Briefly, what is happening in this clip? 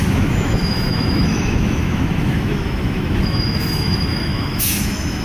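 Chennai MRTS electric suburban train heard from on board, rolling along the track with a steady rumble. High-pitched wheel squeal comes and goes, with scattered clicks from the rails.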